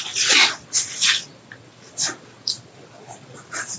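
Fine paintbrush strokes on watercolour sketchbook paper: a series of short, soft, scratchy strokes, the loudest in the first second and a half and fainter ones after.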